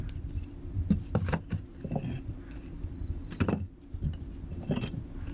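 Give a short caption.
Irregular knocks and clicks from work at close range over a steady low rumble, with short high insect chirps now and then.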